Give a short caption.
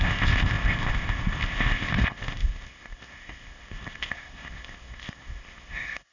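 Bicycle ridden fast down a dirt trail, heard from a camera on the handlebars: rushing wind noise and the bike rattling over bumps.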